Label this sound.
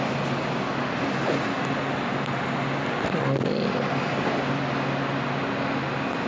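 plastic bottle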